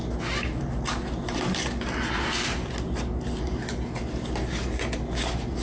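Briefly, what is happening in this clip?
Small cardboard product box being handled and opened: scattered light clicks and scrapes of card.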